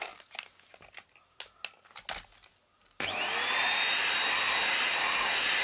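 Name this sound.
vacuum cleaner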